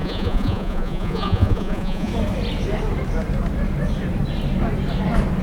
Wroclaw, Old Town district, backyard - downtown backyard
sounds coming from many open windows in the apartment building, people listening to the radio, having dinner, cleaning windows
Wrocław, Poland, 26 May 2012, 17:25